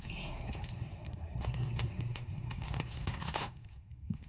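Crinkly foil blind bag being handled and opened: a string of sharp, irregular crackles and rustles, loudest a little past three seconds in, then a brief lull.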